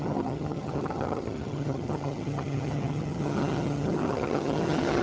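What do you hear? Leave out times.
Cessna 182A Skylane's six-cylinder Continental O-470 engine and propeller running at full takeoff power during the takeoff roll, growing louder as the plane approaches.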